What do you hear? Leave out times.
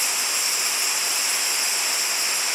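Rows of bobbin braiding machines running together, braiding drawstring cord.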